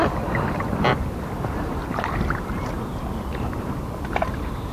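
Small inflatable boat being worked on a river: a steady low rumble of wind and water with a few scattered knocks and clicks from handling the gear and net aboard.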